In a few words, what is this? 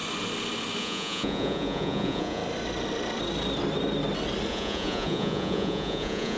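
drill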